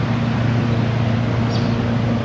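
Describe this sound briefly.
A steady low machine hum under a light hiss, with a few faint short high chirps from small birds.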